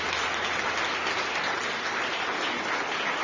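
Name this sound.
applause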